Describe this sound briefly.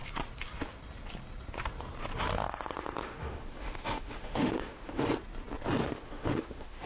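Refrozen shaved ice being bitten and chewed close to a lapel microphone: a continuous run of sharp crunches and crackles.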